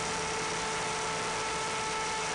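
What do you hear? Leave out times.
Align T-Rex 500 ESP electric RC helicopter in flight, heard from its onboard camera: a loud, steady motor whine with several high tones over rushing rotor and wind noise.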